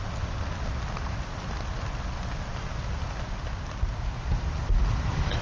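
Steady patter of light rain, an even hiss with a low rumble beneath it. A couple of brief dull thumps come near the end, the louder one about four and a half seconds in.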